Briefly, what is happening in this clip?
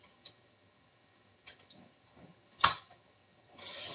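Sliding-blade paper trimmer cutting a photo: scattered sharp clicks.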